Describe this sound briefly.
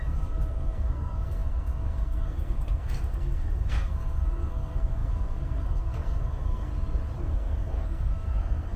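Electric multiple unit train standing at a platform, heard from on board: a steady low rumble and hum from its onboard equipment, with a few thin steady whines and occasional faint clicks.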